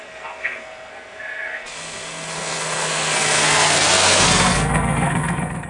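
A motor vehicle starts up suddenly about two seconds in, as a rushing noise over a low engine hum that grows steadily louder, then cuts off abruptly at the end.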